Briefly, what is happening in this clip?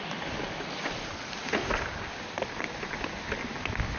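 Mountain bike rolling down a rough, rocky trail: tyre rumble and wind noise.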